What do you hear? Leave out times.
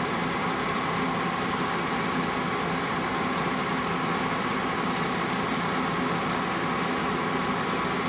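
Fire engine running steadily with a constant hum, as when its engine drives the pump feeding hose jets.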